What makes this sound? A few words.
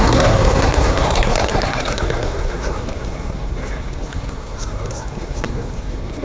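pigeon flock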